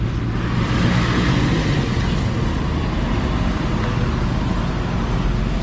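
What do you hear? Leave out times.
A motor vehicle engine running nearby.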